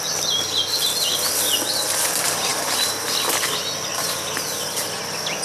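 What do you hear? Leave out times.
Outdoor ambience of a steady high-pitched insect drone with scattered bird chirps over it, a faint low hum and a few light clicks.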